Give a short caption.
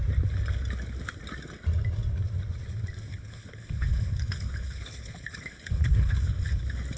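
Soldiers' footsteps rustling through tall grass and brush.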